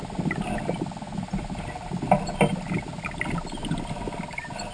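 Muffled underwater sound picked up by a submerged camera: water churning in a low rumble, with a steady buzzing hum over it. Two sharp knocks come a little after two seconds in.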